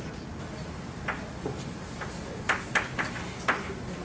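Chalk writing on a blackboard: about seven sharp, irregular taps and short strokes as a few symbols are written.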